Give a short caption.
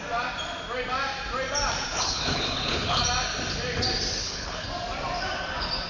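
Futsal being played on a wooden indoor court: the ball kicked and bouncing off the floorboards, with players calling out to each other, echoing through a large sports hall.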